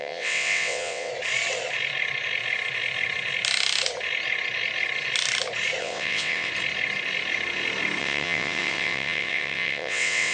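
Radio-controlled excavator's electric motors and gear drives whirring as the boom, arm and bucket move, a steady high whine rising into louder grinding bursts several times, the longest about nine and a half seconds in.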